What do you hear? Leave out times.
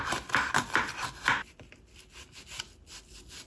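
Santoku knife chopping onion on a bamboo cutting board.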